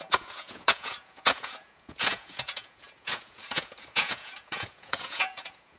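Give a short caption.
Snow shovel digging and scraping into crusted snow: irregular crunching scrapes and knocks, one after another.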